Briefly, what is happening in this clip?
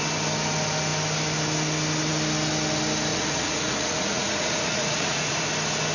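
TOS WHQ 13 CNC horizontal boring mill running: a steady low hum.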